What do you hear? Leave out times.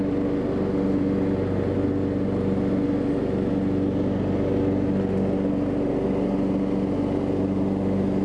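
Craftsman riding mower's 15.5 hp single-cylinder Kohler Command engine running steadily as the tractor drives along, turning freely now that the deck belt is fitted correctly.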